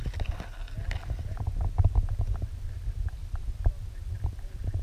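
Muffled underwater noise picked up by a camera held beneath the river surface: a dense low rumble of moving water against the camera, with irregular small clicks and knocks.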